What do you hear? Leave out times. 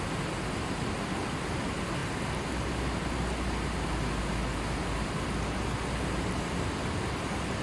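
Fast-flowing river rushing over boulders and shallow rapids: a steady, even rush of water that never lets up.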